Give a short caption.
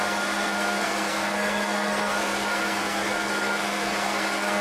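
Belt grinder running while cocobolo wood handle halves are ground against the belt: a steady hiss of sanding over a constant motor hum.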